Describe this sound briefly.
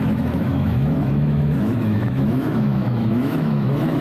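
A drag-racing car's engine revving.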